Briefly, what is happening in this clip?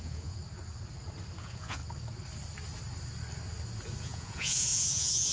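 Insects trilling steadily at a high pitch, two thin tones held throughout.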